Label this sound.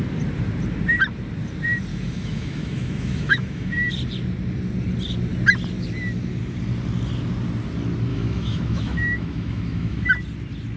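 francolin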